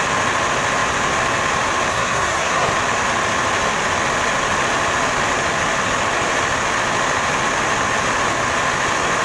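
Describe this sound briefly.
Ship's diesel generator engines running loud and steady in the engine room.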